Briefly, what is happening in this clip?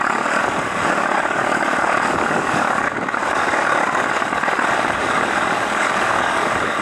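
Cordless reciprocating saw cutting through a log of kiawe, a very hard wood.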